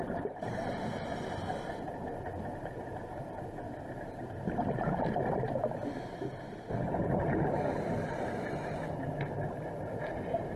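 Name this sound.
scuba bubbles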